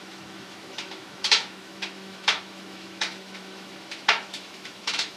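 Sharp, irregular clicks and taps, about ten of them spaced unevenly, over a steady low hum.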